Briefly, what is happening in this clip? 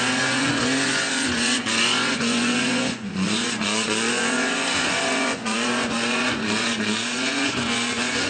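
Holden VN Commodore's 3.8-litre Buick V6 held at high revs in a burnout. The revs drop and climb back a few times over the steady hiss and squeal of the spinning rear tyres.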